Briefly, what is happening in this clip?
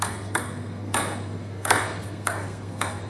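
Table tennis ball clicking off racket and table as short side-backspin serves are played one after another: many sharp, light clicks in quick groups, over a steady low hum.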